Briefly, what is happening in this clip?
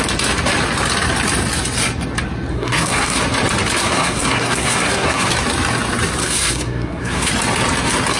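Plastic bag of dry egg noodles crinkling as the noodles are shaken out into a pot of soup, with a spoon stirring in the pot: an uneven run of rustles and light clicks with short pauses.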